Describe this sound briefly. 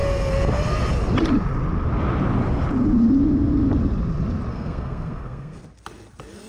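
Converted Razor RSF650 electric dirt bike (Electro & Co. kit on a 72 V battery) riding hard: heavy wind noise on the onboard microphone and the electric motor's whine, rising and falling in pitch with the throttle.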